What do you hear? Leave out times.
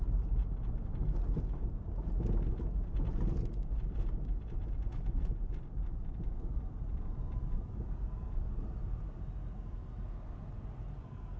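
Road noise and engine rumble of a car, heard from inside the cabin as it drives slowly toward a grade crossing.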